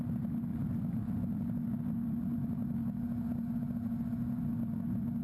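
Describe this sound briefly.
Blade 350 QX quadcopter's four brushless motors and propellers humming steadily in flight, heard up close from the onboard camera, with a heavy low rumble underneath. The pitch dips slightly a few times as the throttle changes.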